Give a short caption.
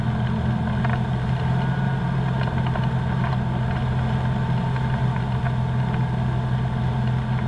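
Comco Ikarus C42B ultralight's engine and propeller droning steadily in flight, heard from inside the cockpit.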